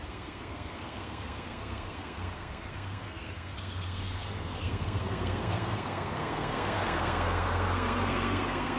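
A car driving past on the street, its tyre and engine noise swelling slowly to its loudest about seven seconds in and then fading as it moves away.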